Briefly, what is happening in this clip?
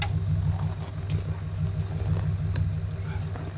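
Steel tire chain links clinking in light, scattered clicks as the chains are fitted and tightened on a van's tire, over a steady low idling engine.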